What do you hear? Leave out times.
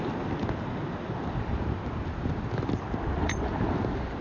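Wind buffeting the microphone on exposed sea rocks: a loud, steady, irregular rumble.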